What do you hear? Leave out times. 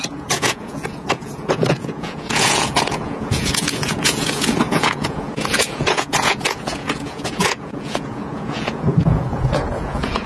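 Small cosmetics, tubes and jars being set into clear plastic drawer organizer trays: a busy run of irregular plastic clicks, taps and knocks.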